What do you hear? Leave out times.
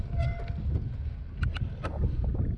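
Wind buffeting an action camera's microphone and the rumble of a cyclocross bike riding over rough grass.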